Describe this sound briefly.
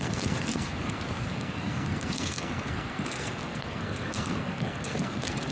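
Campfire crackling and popping irregularly, stirred with a stick so that it throws sparks.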